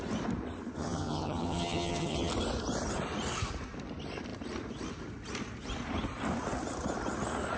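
ARRMA Big Rock 6S brushless electric RC monster truck drifting on loose dirt: a steady rough noise of spinning tyres and sprayed dirt, with scattered clicks and crunches.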